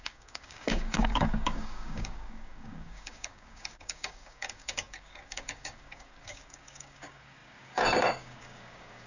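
Metal tools and fork parts being handled at a bench vise: a loud knock about half a second in trailing off into a couple of seconds of clicking and rattling, light ticking as the center bolt is worked loose by hand, and a sharp ringing metallic clank near the end.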